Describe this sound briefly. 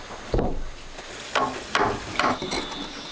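Hammer blows on wood: about eight sharp strikes in uneven groups, the first three in quick succession.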